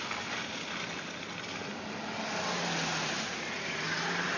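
Car driving, with road noise and engine hum heard from inside the cabin. The noise swells in the second half as the car passes close by a pickup truck.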